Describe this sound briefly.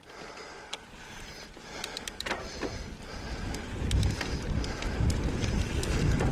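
Mountain bike descending a dirt singletrack, heard from the rider's camera.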